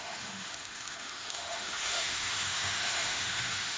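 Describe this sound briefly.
BTTB TT-scale model diesel locomotive running on its track: a steady hissing whir from its motor and wheels, with scattered small clicks.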